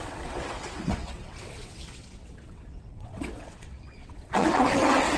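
Pool water splashing and trickling, with a couple of small splashes; about four and a half seconds in, a sudden, much louder churning of water with a steady hum as the home-built sea scooter's four brushless thrusters run at the surface.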